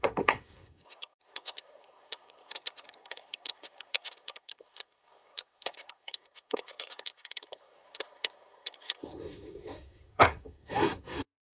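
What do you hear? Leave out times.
Small cut plywood blocks clicking against one another and on a plywood bench top as they are moved and set into rows. It is a quick scatter of light wooden ticks.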